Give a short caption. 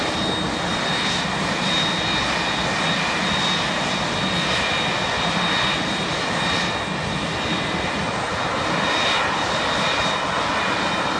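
McDonnell Douglas MD-11 jet engines running on the ramp: a steady high whine over a continuous rushing noise.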